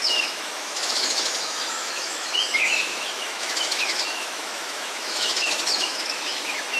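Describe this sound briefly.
Forest ambience with several wild birds calling in short chirps and whistles, some sliding in pitch, scattered throughout over a steady background hiss.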